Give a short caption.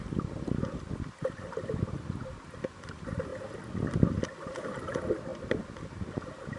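Muffled water noise picked up by a camera held underwater: irregular surges of low rushing and sloshing.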